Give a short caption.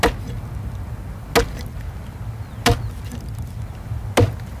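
A bladed hand tool chops into a naturally curved log as it is hand-hewn into boat timber.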